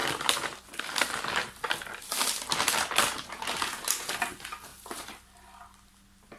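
Plastic packing wrap crinkling and rustling as a graphics card is unwrapped and lifted out of it. The crinkling is dense for about five seconds, then dies away.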